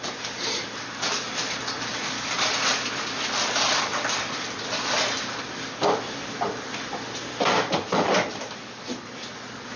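Rustling movement, then a few sharp knocks and clinks about seven and a half seconds in as a refrigerator door is opened and items in it are handled.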